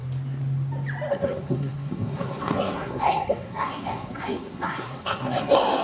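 Young children's high-pitched voices chattering indistinctly, louder near the end. A low steady hum stops about one and a half seconds in.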